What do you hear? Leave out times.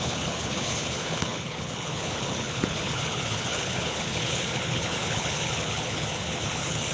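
Combine harvester running steadily at work, its engine and machinery making an even, unbroken drone.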